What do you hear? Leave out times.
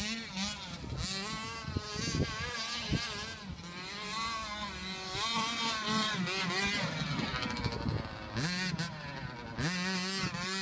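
Gas two-stroke engine of a 1/5-scale Redcat RC truck revving up and down as the truck is driven hard on loose dirt, its pitch rising and falling with the throttle.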